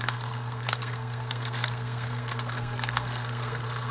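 Plastic poly mailer bag crinkling and rustling as it is handled, in scattered short crackles, over a steady low hum.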